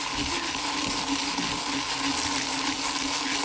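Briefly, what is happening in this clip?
A few light taps and clicks.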